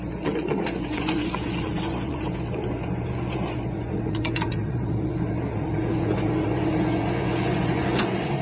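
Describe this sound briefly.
John Deere 60G compact excavator's diesel engine running steadily while the bucket works the soil, with a few light knocks.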